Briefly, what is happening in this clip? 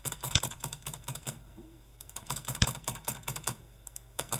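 Computer keyboard keys tapped in two quick runs of clicks, separated by a short pause, as spaces are typed between a row of letters.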